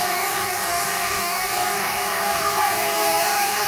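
DJI Mavic Mini quadcopter drone hovering close overhead, its propellers giving a steady, multi-toned buzzing whine whose pitch wavers slightly about three seconds in.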